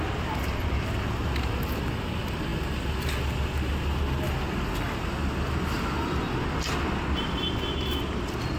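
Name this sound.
motorcycle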